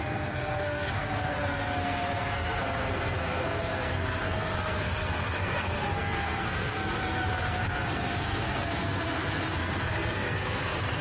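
SNCF TER 2N double-deck electric multiple units moving through a station: a steady low rail rumble with electric traction-motor whines that slowly fall in pitch as the trains slow.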